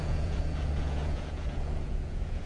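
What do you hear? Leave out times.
Motorcycle engine running under way, its note rising and holding, over steady wind rush on a helmet-mounted microphone.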